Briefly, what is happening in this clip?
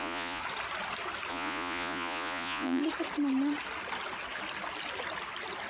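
Shallow, clear stream running over pebbles: a steady rush and trickle of water.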